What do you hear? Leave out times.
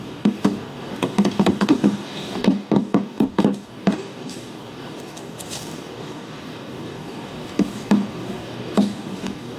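Hands and a squeegee working wet protective film over a plastic headlight lens, making irregular clicks and taps in clusters.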